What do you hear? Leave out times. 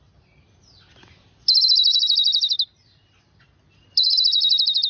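Asian pied myna (jalak suren) singing vigorously.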